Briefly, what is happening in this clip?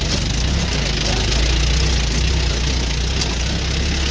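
Jeep engine running steadily as it drives over a rough, rocky dirt track, with a constant low rumble and road noise.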